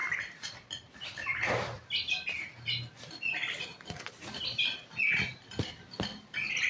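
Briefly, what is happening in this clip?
Birds chirping and tweeting busily, many short high calls overlapping, with a few sharp knocks between them.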